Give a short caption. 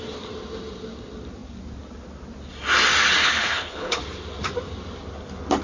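A long draw on a sub-ohm vape.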